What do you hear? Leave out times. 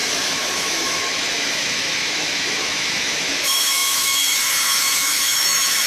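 The StrojCAD D9 double-blade circular sawmill running with a steady loud whir.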